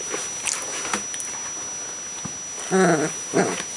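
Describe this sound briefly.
Alaskan Malamute puppies play-fighting: a few faint scuffles and clicks.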